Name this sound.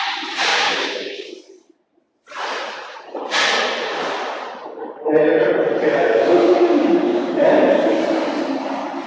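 voice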